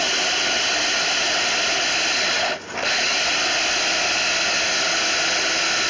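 Electric mini chopper's motor running loud and steady, puréeing cooked pumpkin, stopping for a moment about two and a half seconds in and then starting again.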